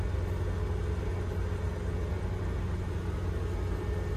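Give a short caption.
Kubota ER470 combine harvester's diesel engine and machinery running steadily, heard from inside the cab: a loud, even low drone.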